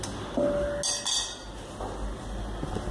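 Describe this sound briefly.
Stainless steel bowls and a kitchen knife clinking and knocking against each other and the cutting board, a handful of separate sharp knocks.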